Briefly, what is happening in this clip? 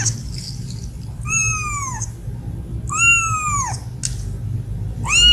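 Kitten meowing.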